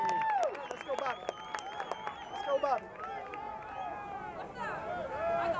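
Football spectators in the stands talking and calling out over one another, with a few scattered claps about a second or two in.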